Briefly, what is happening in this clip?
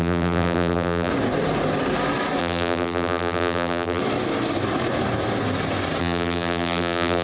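Several IMCA Modified dirt-track race cars' V8 engines running together around the oval.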